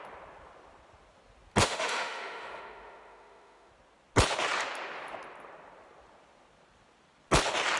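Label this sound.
pistol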